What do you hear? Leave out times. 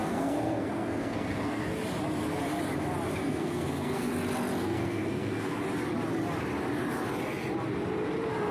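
A field of dirt-track street stock cars with V8 engines running loud around the clay oval, their engine pitch rising and falling as they throttle through the turns and down the straights.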